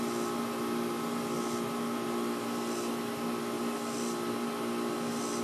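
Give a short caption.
Steady hum made of several fixed tones over faint hiss.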